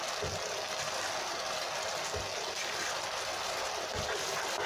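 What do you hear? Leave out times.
Sesame-seed and chili-sauce sugar glaze bubbling and sizzling in a non-stick pan as it reduces and thickens.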